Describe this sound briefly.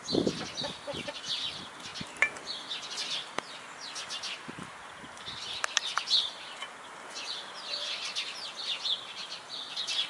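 Brown laying hens clucking now and then while feeding, with scattered sharp clicks of beaks pecking at a metal bowl of pasta. Busy high chirping of small birds runs throughout.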